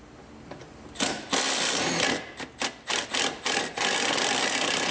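Cordless power tool on a socket, run in a series of short trigger pulls and then a longer steady run near the end, backing out the mounting screw of a truck's city horn.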